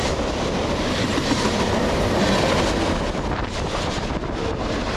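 Freight cars of a train rolling past at track speed: a steady, loud rumble of steel wheels on rail, with scattered clicks as the wheels run over rail joints.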